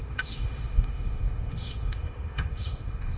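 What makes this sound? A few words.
bird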